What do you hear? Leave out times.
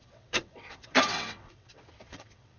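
Wood lathe running with a steady low hum as it spins a wooden bowl. It cuts off suddenly.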